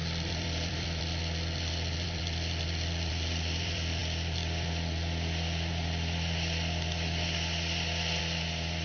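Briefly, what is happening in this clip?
Cessna 182H's six-cylinder Continental O-470 engine and propeller running steadily, heard from outside the airplane.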